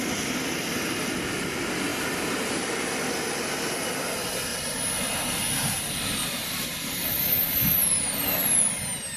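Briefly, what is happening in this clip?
Twin jet engines of a large radio-controlled A-10 Warthog model running with a steady high whine while it taxis.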